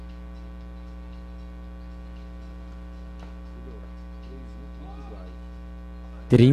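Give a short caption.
Steady electrical mains hum with a buzzing stack of overtones in the audio feed, with no court sound coming through.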